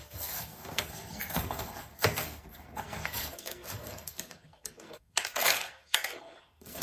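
Rustling and crinkling of a cardboard box and a plastic bag being handled, then dried manure pellets dropped by hand into a plastic tub as a scatter of light, irregular clicks.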